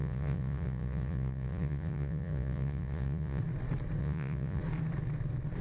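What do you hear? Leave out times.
Jersey speed skiff's engine running steadily at high speed, with water and wind rushing past the hull.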